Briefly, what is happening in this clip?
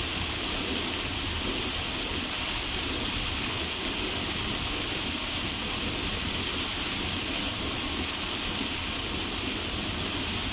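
Heavy rain pelting a car driving on a highway: a steady hiss of rain over the low rumble of the car's tyres and engine.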